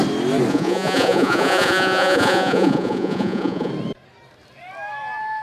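A NASCAR K&N Pro Series West stock car's engine revving up and down repeatedly in a smoky victory burnout, over the hiss and squeal of spinning tyres. It cuts off abruptly about three and a half seconds in, leaving a much quieter stretch.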